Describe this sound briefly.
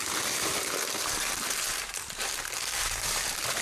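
Plastic bags of diamond-painting drills being handled and crinkled.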